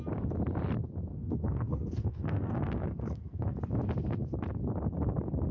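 Wind buffeting a phone's microphone on an open seawall: a heavy, steady low rumble, with irregular short clicks and knocks throughout.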